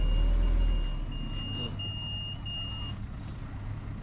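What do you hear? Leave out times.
Heavy diesel machinery working: dump truck and bulldozer engines running.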